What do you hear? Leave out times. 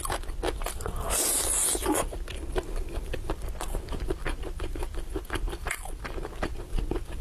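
Eating roast chicken legs, biting and chewing the meat off the bone with many small wet mouth clicks.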